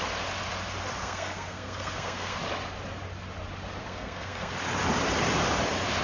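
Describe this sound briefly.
Small waves washing up onto a sandy beach.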